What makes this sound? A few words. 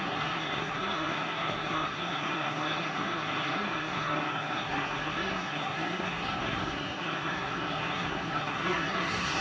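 wood planer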